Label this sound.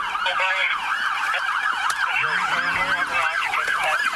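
siren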